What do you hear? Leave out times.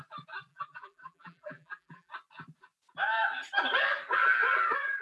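A woman laughing uncontrollably.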